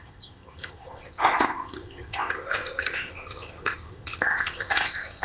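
Ducks dabbling and feeding with their bills in shallow water and mud: faint, irregular wet clicks, drips and small splashes, with a brief louder splash near the end.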